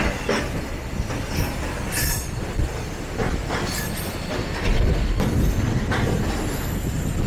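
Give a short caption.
Passenger train running on a winding mountain line, wheels squealing on the curves in high steady tones over the rumble and clatter of the wheels on the rails.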